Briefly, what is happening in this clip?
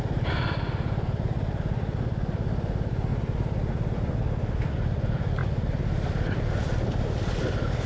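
Fast creek water rushing and churning over rocks in a steady, loud wash, with wind buffeting the microphone.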